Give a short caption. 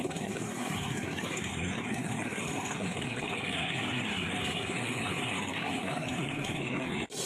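Open dune buggy's engine running as it drives, mixed with steady wind noise on the microphone.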